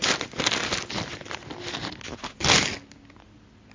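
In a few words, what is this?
plastic bag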